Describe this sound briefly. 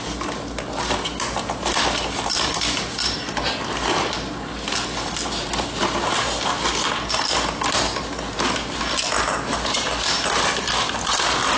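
A puppy mouthing and chewing the rim of a plastic ball-track cat toy: irregular clicks, taps and scrapes on the plastic, with small rattles from the toy.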